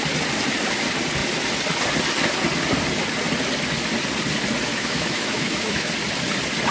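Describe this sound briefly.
Steady rush of running water.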